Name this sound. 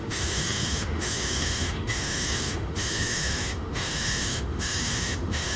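spray paint can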